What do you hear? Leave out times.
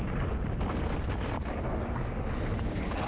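Heavy wind buffeting on the camera microphone during a fast mountain-bike descent, mixed with tyre noise on wet gravel and dirt. The noise drops briefly a few times.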